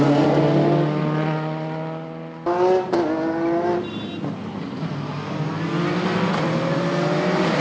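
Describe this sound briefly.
Rally car engines at full throttle, one car after another, about five passes. Each one revs high and climbs through the gears with quick shifts, swells as the car approaches and falls away as it passes. The first is a Subaru Impreza rally car.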